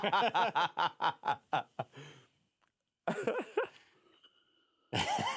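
A man laughing hard in quick repeated bursts, breaking off after about two and a half seconds; a short burst of laughter follows a brief silence, and laughing or talking resumes near the end.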